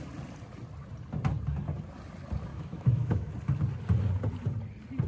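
Canoe paddles splashing and river water rushing as two canoes are paddled hard through a fast, shallow riffle. Wind buffets the microphone unevenly, and a few sharp knocks come about one and a half seconds in and near the end.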